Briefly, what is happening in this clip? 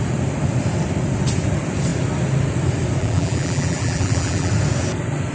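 Road traffic passing, with a vehicle engine running steadily close by as a low drone.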